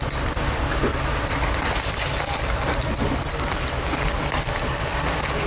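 The stitched seam of a woven plastic sack bale being cut open with a small cutter: irregular sharp snaps of stitches giving way and crackly rustling of the sack, over a steady low hum.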